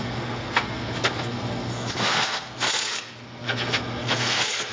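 Cordless drill driving clamp bolts on a texture-sprayer pump, in several short bursts in the second half, over a steady low mechanical hum with a few clicks.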